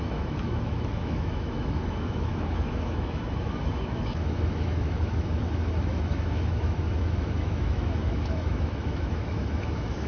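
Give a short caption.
Outdoor city night ambience: a steady low rumble, like traffic, with faint voices and a few light ticks.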